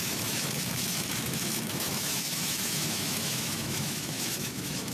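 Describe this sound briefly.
Bale processor running and throwing shredded hay: a steady rushing, crackling hiss over a low machine drone.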